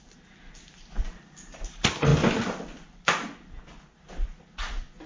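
Wiring and small parts being handled and pulled out of an engine bay: a few sharp clicks and knocks, with a louder rustling scrape about two seconds in.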